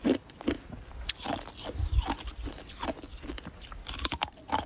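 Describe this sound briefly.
A person biting and chewing a long icicle: dense, crisp crunches of ice.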